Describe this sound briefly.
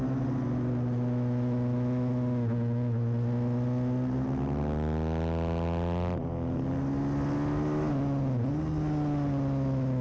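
YCF SM 150 pit bike's single-cylinder engine at race pace, heard close up from on board: the revs climb and fall again and again through gear changes and braking for corners.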